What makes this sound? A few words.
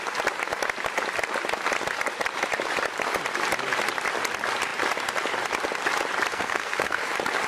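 applause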